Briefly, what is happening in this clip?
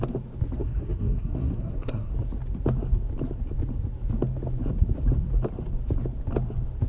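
Wind buffeting the microphone as a steady low rumble.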